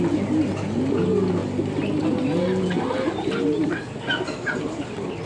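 Several pigeons cooing over one another in a steady chorus of low rising-and-falling coos, with a few short higher chirps from small birds near the end.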